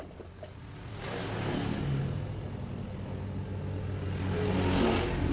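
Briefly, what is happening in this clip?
A few sharp knocks and clicks.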